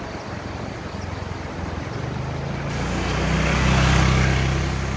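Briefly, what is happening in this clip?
A motor scooter's engine passing.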